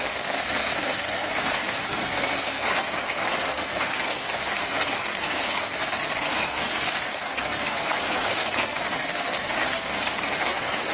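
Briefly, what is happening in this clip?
Vintage tractor running steadily while pulling a reaper-binder through a standing grain crop, with the continuous clatter of the binder's cutter bar and mechanism.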